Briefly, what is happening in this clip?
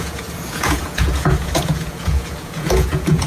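Irregular clicks and knocks of a knife cutting small plastic pieces off a car door panel's molding and of the plastic being handled.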